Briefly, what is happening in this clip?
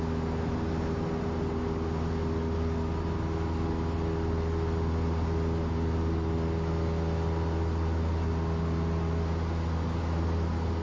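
Single-engine piston airplane's engine and propeller running steadily, a loud, even drone heard from inside the cabin.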